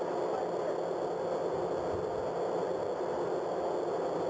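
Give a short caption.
Steady rushing wind and machinery noise on a warship's deck.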